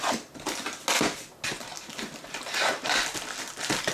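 Cardboard packaging being handled: an inner carton scraped out of its sleeve and its flaps pulled open, with rustling and a few sharp cardboard knocks, the loudest about a second in and another about three seconds in. Plastic wrapping crinkles near the end.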